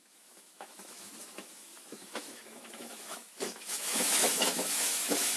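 Rustling and crinkling of a sheet of multilayer foil insulation being handled, with scattered knocks and rustles at first. About three and a half seconds in it becomes a loud, continuous crackle.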